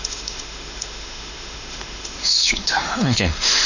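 A few faint computer keyboard key clicks during the first two seconds, then a breath and a spoken "OK" near the end.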